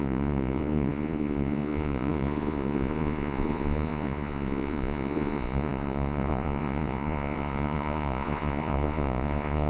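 Two Airbus H130 helicopters' turboshaft engines and rotors running as they set down, heard as a steady rumble with a faint high whine and no change in level.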